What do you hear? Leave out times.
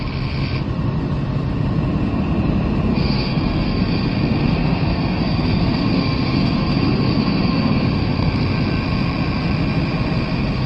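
Drive motors of a home-built Apollo sextant replica running steadily with a low whirring hum and a higher whine as the optics head turns.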